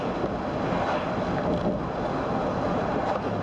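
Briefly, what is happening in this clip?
Steady road and engine noise inside the cabin of a moving car, with wind rush.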